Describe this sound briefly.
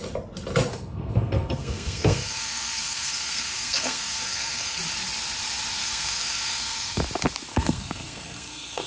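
Seasoned salmon frying in a hot pan.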